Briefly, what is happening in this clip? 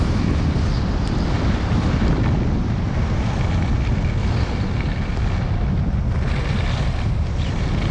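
Steady wind buffeting a GoPro Hero 8 Black's microphone on a downhill ski run, mixed with the hiss of skis sliding over groomed snow.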